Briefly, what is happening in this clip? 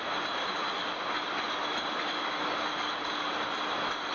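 Glass bottles jostling on a running metal conveyor line: a steady, dense rattle of glass and machinery with a constant low hum and a high whine over it.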